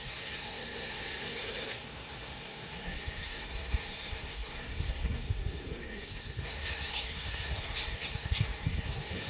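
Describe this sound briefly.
Shallow forest stream running with a steady hiss, under thin steady insect-like tones.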